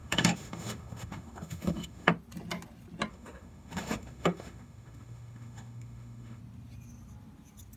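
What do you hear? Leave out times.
Sharp clicks and knocks of a steel knife blade and wooden handle pieces being handled and set down on a wooden workbench.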